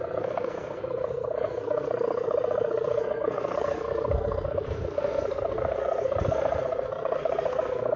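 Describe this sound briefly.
Kite sendaren (kite hummer) droning steadily in the wind.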